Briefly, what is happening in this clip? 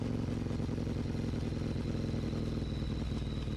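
Ducati Monster 1100 EVO's air-cooled L-twin engine through a Competition Werkes GP slip-on exhaust, running loud and steady as the bike is ridden. Its note rises and falls several times with the throttle.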